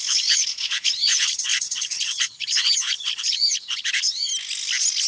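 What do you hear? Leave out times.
Bird-lure recording of a dense, noisy chorus.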